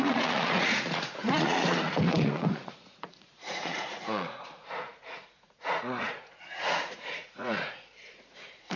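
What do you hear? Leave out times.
A man's strangled, choking vocal sounds.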